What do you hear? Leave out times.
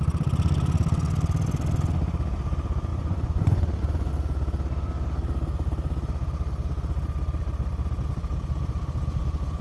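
Motorcycle engine running as the bike slows off road speed.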